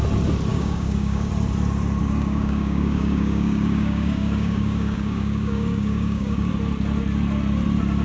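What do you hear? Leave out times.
A Can-Am side-by-side's engine idling steadily.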